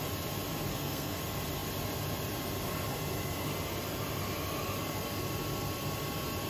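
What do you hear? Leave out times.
Studer S40 universal cylindrical grinder running: an even machine noise with a low hum and a steady high whine.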